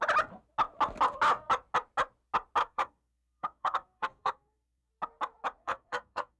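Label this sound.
chicken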